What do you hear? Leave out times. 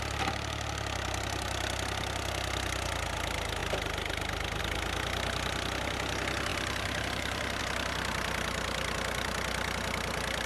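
Diesel engine of an Al-Ghazi New Holland farm tractor running steadily under load as it drags a rear implement through the soil with its front wheels reared off the ground.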